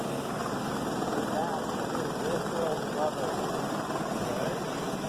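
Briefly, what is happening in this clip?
Steady roar of a flash-flooded desert creek rushing over rocks, mixed with the running rotor and engine of a rescue helicopter hovering over the canyon.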